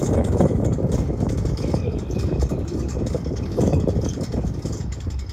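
Safari vehicle driving slowly on a gravel road: the engine runs steadily under a dense rumble of tyres on gravel, with irregular crackling clicks throughout.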